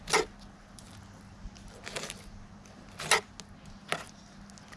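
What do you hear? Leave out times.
Filleting knife slicing along a King George whiting's rib cage, with a handful of short, sharp scrapes and clicks.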